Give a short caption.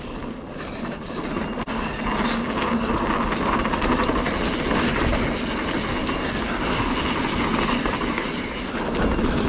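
Mountain bike riding along a dirt trail: knobby tyres rolling on dirt, and the chain and frame rattling over bumps, in a steady clatter with wind rumbling on the helmet or bike camera's microphone.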